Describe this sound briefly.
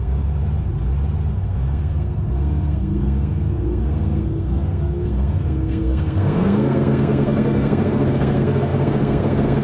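Twin-turbo LS V8 race car heard from inside the cockpit: running steadily.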